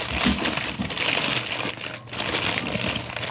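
McDonald's cheeseburger paper wrapper being unfolded and crumpled by hand: a loud, continuous crinkling that stops for a moment a little past halfway.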